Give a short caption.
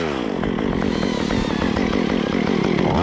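Stihl MS 193 two-stroke chainsaw cutting through small trees and branches.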